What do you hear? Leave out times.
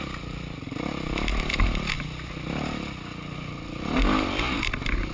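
Off-road dirt bike riding.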